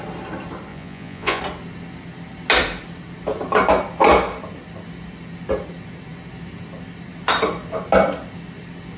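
Stainless-steel stand-mixer bowl and tilted-up beater head being handled: a series of sharp metallic clanks and knocks, the loudest a cluster about three to four and a half seconds in, and two more close together near the end.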